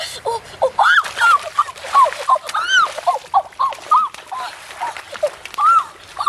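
A quick run of short animal calls, each rising then falling in pitch, several a second, over water splashing in a shallow stream.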